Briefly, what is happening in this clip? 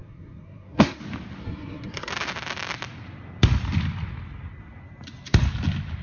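Aerial firework shells bursting.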